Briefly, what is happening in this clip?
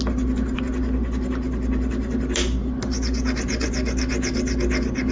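A penny scratching the coating off a paper lottery scratch ticket: fast, continuous scraping strokes.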